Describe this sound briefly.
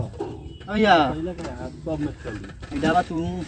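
Men's voices talking indistinctly in short phrases with pauses.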